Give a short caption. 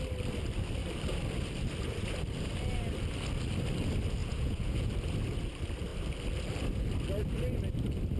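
Wind buffeting the microphone over water rushing and splashing along the hull of a Merit 25 sailboat heeled over and beating to windward. A steady, loud, low rumble with no breaks.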